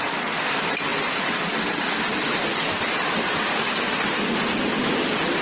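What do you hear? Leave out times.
Thunderstorm: steady rain.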